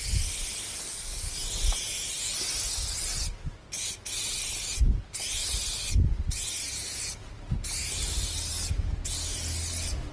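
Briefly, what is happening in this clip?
Aerosol spray paint can hissing as it sprays.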